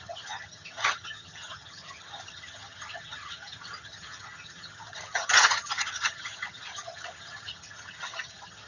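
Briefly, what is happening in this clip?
Hands pressing and spreading potting soil in a plastic seedling tray: faint, soft crumbling and rustling.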